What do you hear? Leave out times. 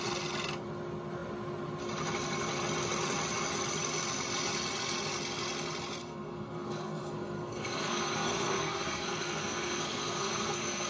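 Wood lathe running with a steady motor hum while a turning tool cuts a spinning wooden spindle: a rough scraping hiss of the cut that stops and starts again several times as the tool is lifted and brought back to the wood.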